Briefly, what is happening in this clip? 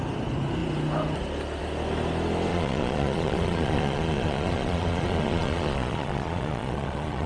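Honda Airblade scooter's single-cylinder engine running while riding, its pitch rising and falling as the throttle opens and closes, with wind and road noise.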